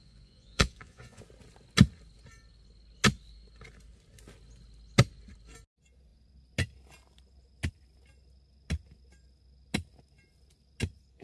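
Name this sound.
chopping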